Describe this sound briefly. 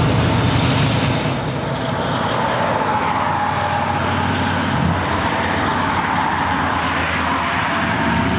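Union Pacific Challenger 4-6-6-4 steam locomotive rolling by with its train on an elevated line, mixed with steady road noise, heard from a moving car.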